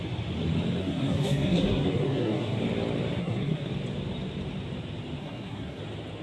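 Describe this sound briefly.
A motor vehicle's engine passing by.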